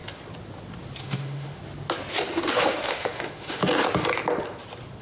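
Caster sugar poured from a plastic container into a glass mixing bowl: two short spells of grainy rustling and light scraping, about one and a half seconds in and again about three and a half seconds in.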